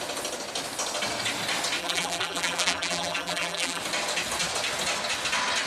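Audience applauding in an ice rink, a dense patter of many hands clapping, during a synchronized skating program.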